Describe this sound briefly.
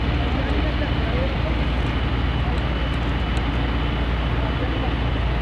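Steady rushing noise of a wide, fast-flowing flash flood.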